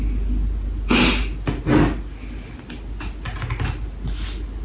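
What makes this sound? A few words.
playing cards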